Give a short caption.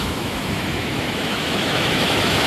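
Small surf waves breaking and washing up a sandy beach.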